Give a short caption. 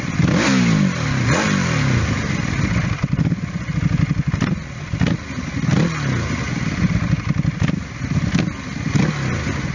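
Ducati Hypermotard 821's 821 cc L-twin engine through an Akrapovic full exhaust, idling and revved up and down several times. After a brief cut.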